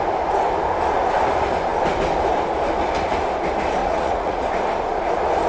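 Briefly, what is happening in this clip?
Passenger train coaches running across a steel truss railway bridge: a steady rumble of wheels on rail with light clatter throughout.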